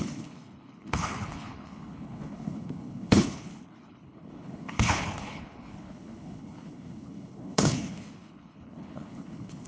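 Aerial firework shells bursting overhead: five sharp bangs spread over about eight seconds, each trailing off in a rolling echo.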